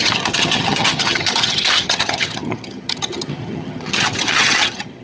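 Die-cast and plastic model cars clinking and clattering against each other and the plastic crate as hands rummage through them, dense at first and thinning out, with a louder burst of noise about four and a half seconds in as one car is lifted out.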